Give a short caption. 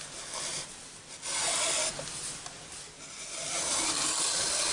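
Plastic anatomical eye model being turned by hand on its stand.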